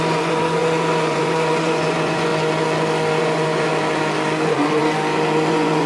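Kenwood countertop blender running at speed, puréeing green cassava leaves (pondu) into a thick paste: a steady motor whine over churning, whose pitch shifts briefly about five seconds in.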